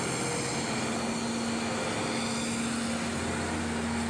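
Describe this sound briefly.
2014 Bobcat T870 compact track loader's diesel engine running at a steady speed with an even hum.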